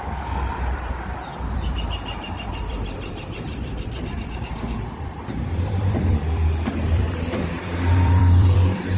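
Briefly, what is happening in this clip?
Car traffic on a street.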